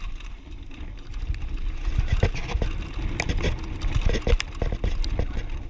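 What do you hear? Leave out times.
Mountain bike rolling fast down a rocky dirt singletrack: a constant low rumble of tyres on dirt and gravel, with frequent sharp clicks, knocks and rattles from the bike as it runs over stones.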